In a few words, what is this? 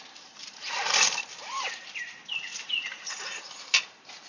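birds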